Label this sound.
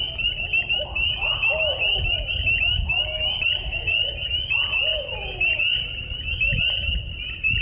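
owl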